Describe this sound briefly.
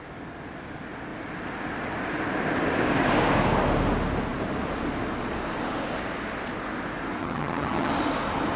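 Road traffic passing: vehicles swelling and fading in turn.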